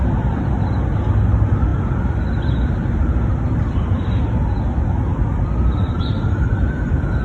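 Steady low rumble of distant road traffic, with a few faint high chirps scattered through it.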